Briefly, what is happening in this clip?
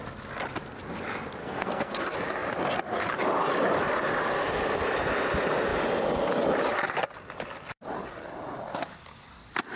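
Skateboard wheels rolling on concrete, with the board's pops and landings from flip tricks, in a string of short clips that cut off abruptly several times.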